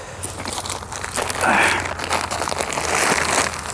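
Plastic bag of bagged garden soil crinkling and tearing as it is pulled open by hand, with two louder bursts of rustling about one and a half and three seconds in.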